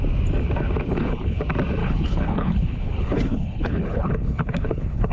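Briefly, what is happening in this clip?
Heavy wind buffeting an action camera's microphone during tandem paraglider flight: a loud, steady, low rumble.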